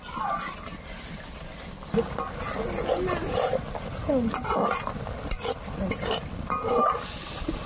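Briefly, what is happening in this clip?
Metal spatula stirring and scraping through bubbling fish curry in a metal kadai over a wood fire, with repeated clinks of the spatula against the pan over a steady sizzle.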